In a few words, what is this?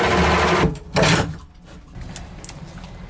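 drill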